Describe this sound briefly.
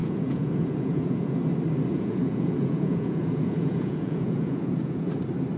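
Steady low cabin rumble of a Boeing 737-800 on final approach, its CFM56 engines and airflow heard from a seat over the wing.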